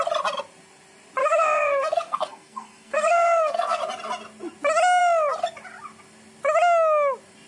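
Domestic turkey toms gobbling while strutting in display, with five loud gobbles about one and a half seconds apart.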